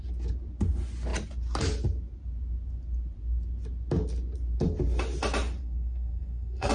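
Tarot cards being handled on a table: about six sharp taps and slaps spread a second or so apart, with a short papery rustle of cards sliding about four and a half seconds in.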